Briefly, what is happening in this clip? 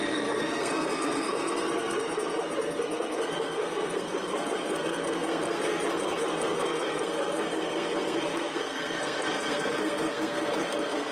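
Cordless drill driving a hole saw into a board.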